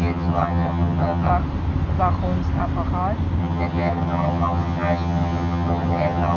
The reading group "Lesegruppedecolbln" reads texts dealing with colonialism and its consequences in public space. The places where the group reads are places of colonial heritage in Berlin. The text from the book "Myths, Masks and Themes" by Peggy Pieshe was read at the monument of Frederick I and Sophie Charlotte, who stands in colonial politics and the slave trade next to a 3-lane road.